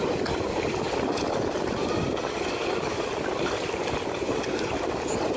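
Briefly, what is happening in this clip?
Shallow water sloshing and lapping close by, with the faint, rising and falling whine of a Vector SR80 RC speedboat's electric motor running at speed.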